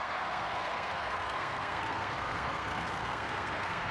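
Studio audience applauding, a steady dense clapping.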